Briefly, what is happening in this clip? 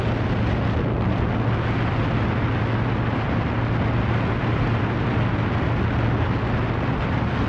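Motorcycle riding at cruising speed: a steady low engine hum under heavy wind rush on the microphone.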